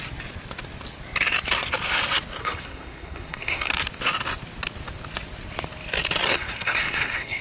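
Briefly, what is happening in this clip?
Steel scissors cutting through a paper cup, heard as on-and-off crunchy snips of the paper with a few sharp clicks of the blades.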